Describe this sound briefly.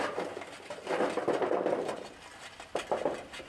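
Lit charcoal briquettes clattering out of a metal chimney starter as it is tipped on its side and shaken over a sheet-metal surface.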